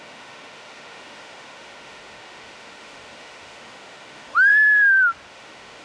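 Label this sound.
marmot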